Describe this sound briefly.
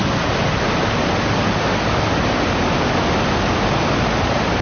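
Steady rushing of whitewater from river falls and rapids, a loud even hiss of water pouring over rock, unbroken throughout.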